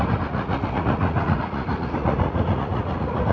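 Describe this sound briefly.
Loaded coal train's hopper cars rolling past close by: a steady, loud rumble of steel wheels on rail with rapid clacking over the rail joints.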